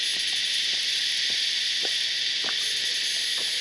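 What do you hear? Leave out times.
Steady chorus of cicadas buzzing, with a few faint footsteps on a rocky dirt track.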